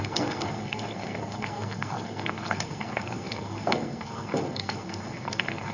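Thick ground-tomato purée bubbling in a pan with many small irregular pops as it cooks down, while a wooden spatula stirs through it.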